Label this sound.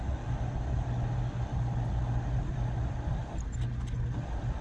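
lathe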